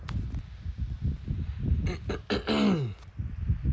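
A person clearing their throat over a steady low rumble, with a short vocal sound that falls steeply in pitch about three seconds in.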